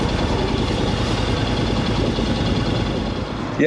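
A goods train of container wagons rolling past close by, a steady rumble and rush of steel wheels on the rails. It cuts off just before the end, where a man says "Yep".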